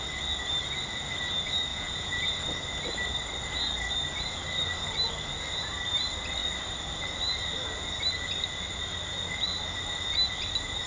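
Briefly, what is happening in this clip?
Dense night chorus of Jamaican treefrogs: a steady high-pitched trill.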